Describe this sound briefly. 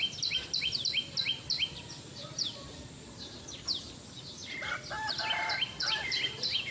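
Outdoor birds chirping in rapid trains of short, high calls that repeat again and again, over a steady high insect drone.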